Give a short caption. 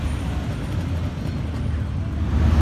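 Red double-decker bus's engine running with a deep hum as it passes close by, amid road traffic noise.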